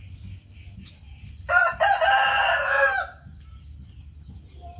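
A rooster crows once, a call about a second and a half long near the middle that is the loudest sound, over faint chirping and a low steady hum.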